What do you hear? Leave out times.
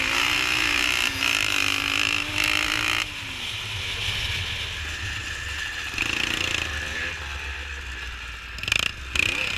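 Pre-1985 vintage motocross bike's engine racing across a grass track, heard from the rider's helmet camera.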